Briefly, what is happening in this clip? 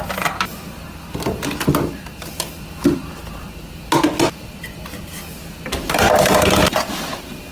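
Kitchen clatter: scattered clinks and knocks of dishes and utensils being handled.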